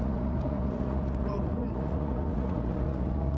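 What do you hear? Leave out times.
Steady engine and road drone inside a BMW M2's cabin while it cruises at highway speed, with a low rumble and a few held engine tones that shift slightly in pitch.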